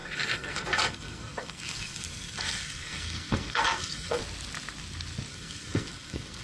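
Water spraying with a steady hiss, with a few sharper taps and clicks.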